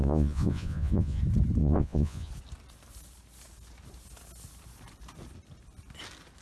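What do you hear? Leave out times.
Rustling of nylon tent fabric and mesh, with knocks from handling, as someone moves into a small ultralight tent.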